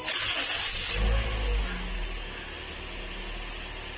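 A 2015 Toyota Corolla's 1.6-litre four-cylinder engine is cranked by the starter for under a second, catches, flares up in revs, then settles to a steady idle.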